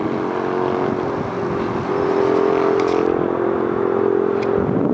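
Radio-controlled model airplane flying overhead: its motor and propeller make a steady pitched drone that grows stronger about two seconds in.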